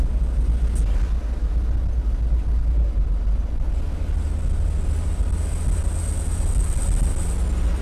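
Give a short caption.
Steady, loud rumble of an Isuzu Elf minibus's engine and tyres, heard from inside the cab at highway speed.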